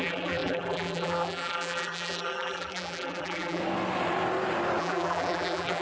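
Pack of Pro Truck race trucks running at racing speed, several engines at once with their pitch shifting as the field passes, busiest about one and a half seconds in.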